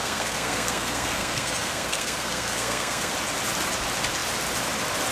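Heavy hurricane rain pouring down steadily onto wet pavement and a roof.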